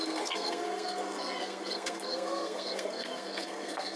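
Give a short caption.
Birds calling.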